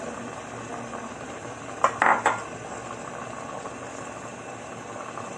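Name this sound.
simmering pot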